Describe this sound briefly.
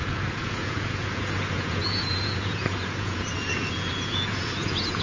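Grassland ambience.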